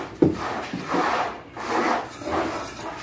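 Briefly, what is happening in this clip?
Irregular scraping and rubbing of hard building material.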